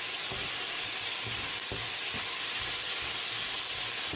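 Diced onion and carrot sautéing in a pot: a steady sizzle, with a few light knocks and scrapes of a spoon stirring against the pot.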